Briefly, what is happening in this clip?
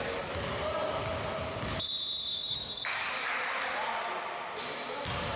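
Basketball bouncing on a hardwood gym floor during play, with players' voices echoing in a large sports hall.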